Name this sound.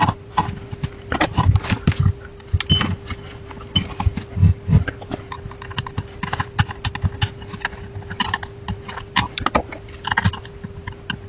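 metal plate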